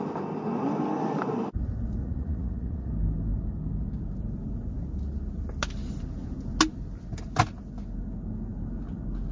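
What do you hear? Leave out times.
Steady low rumble inside a car cabin.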